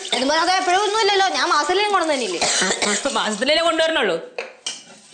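Speech: a woman talking in Malayalam with long rising and falling sweeps of pitch, then a short pause with a single click about four seconds in.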